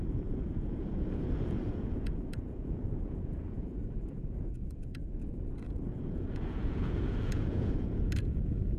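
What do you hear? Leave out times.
Airflow buffeting the camera microphone in paraglider flight, a steady low rumble with a few brief sharp ticks scattered through.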